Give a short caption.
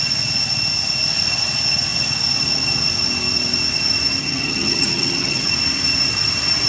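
Steady low rumble of distant engine traffic.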